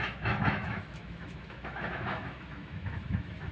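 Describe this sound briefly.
Kobelco long-reach excavator's diesel engine running steadily as the machine works.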